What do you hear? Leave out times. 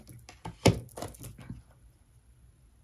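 Tarot cards being handled: a scattered run of light clicks and taps as cards are moved and drawn from the deck.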